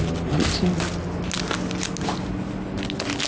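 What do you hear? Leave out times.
Plastic wrapping and foil card packs crinkling and tearing.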